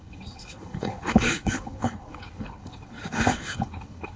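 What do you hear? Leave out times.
Small knife slicing raw octopus on a miniature wooden cutting board: faint wet cuts and light taps of the blade on the wood.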